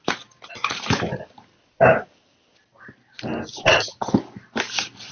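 A paper airplane being flipped over and its second wing folded down by hand: the paper rustles and creases in a series of short, irregular crinkles and scrapes.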